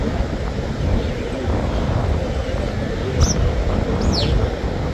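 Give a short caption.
Open-air beach ambience: a steady rush of wind and surf.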